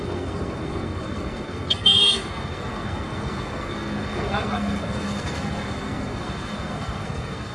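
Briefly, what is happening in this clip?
Busy street traffic with a steady background of engines.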